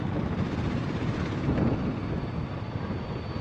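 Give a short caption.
Motor vehicle running along the road: a steady engine rumble mixed with wind rushing over the microphone.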